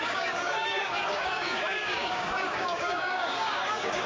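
Fight crowd in an arena: many overlapping voices chattering and shouting at a steady level.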